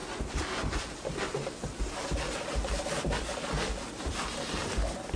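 Soft rubbing and scuffing with light irregular thumps as a baby crawls on hands and knees across the floor.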